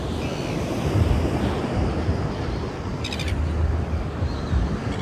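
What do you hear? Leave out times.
Ocean surf breaking and washing onto a sandy beach, a steady rushing noise.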